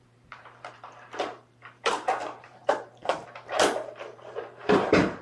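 An irregular run of short rustling and knocking noises, with two louder thumps about four and a half seconds in and a low steady hum underneath.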